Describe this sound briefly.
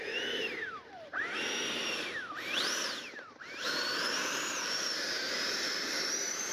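E-flite 80mm electric ducted fan jet taxiing on its fan: a high whine that rises and falls with the throttle.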